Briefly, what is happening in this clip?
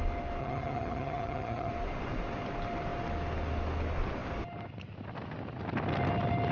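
Steady outdoor noise around an illuminated patrol ship at sea: a low hum with wind on the microphone and a thin steady tone.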